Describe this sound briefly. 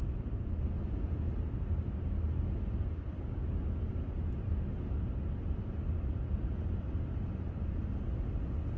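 Steady low rumble of road and tyre noise from a car cruising at highway speed, heard from inside the car.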